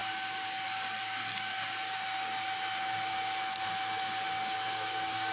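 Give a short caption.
Steady hum and hiss of an electric fan running, with a constant whine.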